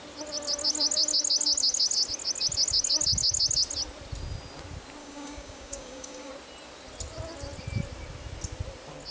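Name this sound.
palm warbler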